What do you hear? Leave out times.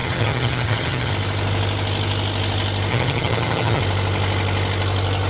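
Fishing boat's engine running steadily at idle, a constant low hum with an even mechanical drone above it.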